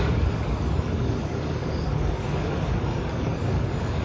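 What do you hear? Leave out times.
Freight train of flat wagons loaded with lorries rolling along the track, a steady low rumble of wheels on rail.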